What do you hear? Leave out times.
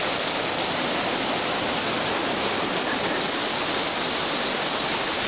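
River rapids rushing: a steady, even roar of whitewater tumbling over boulders.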